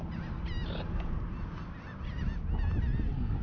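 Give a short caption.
A flock of birds calling over and over, many short bent calls overlapping.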